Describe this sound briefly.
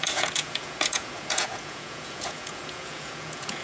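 Small hand screwdriver driving small screws into the metal cover plate of a BrightSign HD224 media player. It makes several bursts of rapid clicking, with short pauses between the screws.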